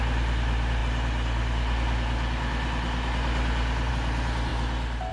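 A heavy engine idling close by: a loud, steady low rumble with a hum in it, fading out near the end.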